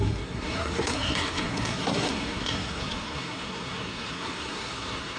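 A few sharp knocks and clicks, the loudest about two seconds in, over a steady hiss, with a faint low hum for a couple of seconds in the middle.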